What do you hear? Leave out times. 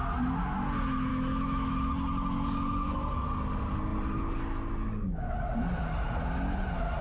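Nissan 350Z's V6 engine revving hard from inside the cabin, its pitch rising and falling and cutting back briefly several times as the throttle lifts, while the tyres squeal through a drift.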